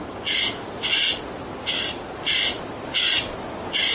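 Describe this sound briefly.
Fledgling pied currawongs calling.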